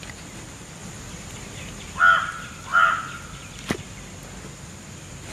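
A crow cawing twice in quick succession about halfway through, each a short harsh call, followed by a single sharp click.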